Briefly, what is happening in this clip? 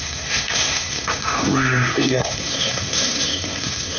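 Marinated alfaham chicken in a wire grill basket sizzling and crackling over glowing coconut-shell embers, with scattered sharp pops.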